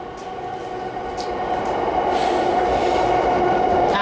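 Running sound of a JR East E233 series electric train heard from inside a motor car: a steady hum and rail noise that grow steadily louder.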